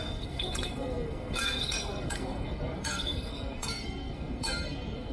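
Small metal percussion struck over and over with a bright, ringing clink, about two to three strikes a second but uneven, keeping the beat for a Ba Jia Jiang troupe's ritual steps. Voices sound over it early on.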